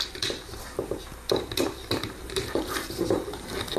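Irregular light clicks and taps of a screwdriver and a small screw being worked into a 3D-printer extruder mount.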